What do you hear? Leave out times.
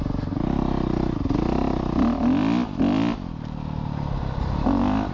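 Honda CRF450RX dirt bike's 450 cc single-cylinder four-stroke engine being ridden hard, its pitch climbing and dropping again and again as the throttle is worked, with quick runs of rising revs.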